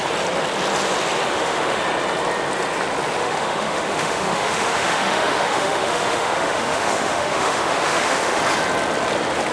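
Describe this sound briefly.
Steady wash of wind and sea waves.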